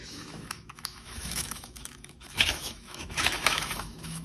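Paper and cardstock rustling and crinkling as a handmade spiral-bound junk journal's pages are handled and turned, with a few sharp clicks and taps.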